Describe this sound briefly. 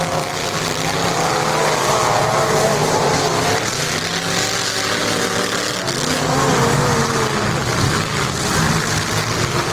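Demolition derby trucks' engines running and revving, the pitch rising and falling again and again.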